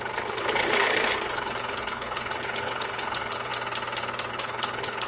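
Homemade Van de Graaff generator running: the steady hum of its belt-drive motor under a fast, regular train of snapping spark clicks, many a second, as charge discharges from the machine.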